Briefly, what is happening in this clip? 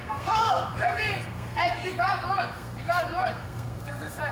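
Children and teenagers shouting and calling out to each other during a backyard ball game, with laughter and a few sharp knocks, over a low steady hum.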